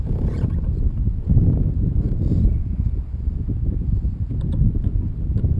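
Wind buffeting an action camera's microphone: a low, uneven rumble with a few light clicks near the end.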